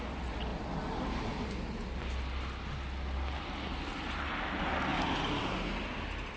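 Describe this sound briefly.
Cars passing on the road close by.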